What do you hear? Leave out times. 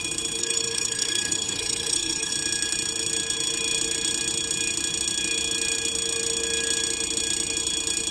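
Railway level-crossing warning bell ringing continuously, signalling an approaching train.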